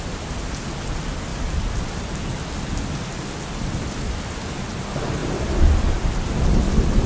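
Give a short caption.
Thunderstorm: steady rain with rolling thunder.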